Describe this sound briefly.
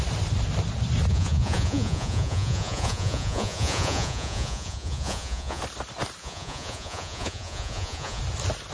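Hand sickle cutting through stalks of tall fodder grass: irregular sharp snips and the rustle of leaves as stems are gripped and cut, over a low rumble.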